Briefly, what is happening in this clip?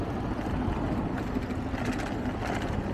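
Steady low rumble of road traffic and wind heard from a moving bicycle.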